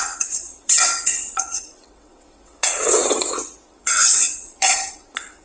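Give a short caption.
Close-miked eating sounds. First come several loud slurps as she sips from a plate of noodles tilted to her mouth.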